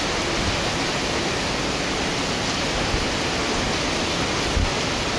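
Heavy rain falling steadily as a dense, even hiss. There are two brief low thumps of wind buffeting the microphone, one at the start and one about four and a half seconds in.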